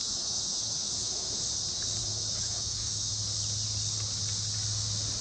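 Steady, high-pitched chorus of insects, even and unbroken, with a low steady hum coming in about two seconds in.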